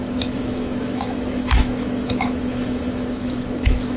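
A handful of short, sharp clicks at irregular spacing from a computer mouse and keyboard being used to edit, two of them with a low thud, over a faint steady hum.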